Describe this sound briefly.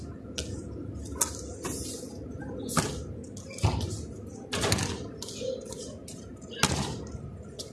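A basketball bouncing on a concrete court and striking the hoop: irregular sharp thuds and knocks.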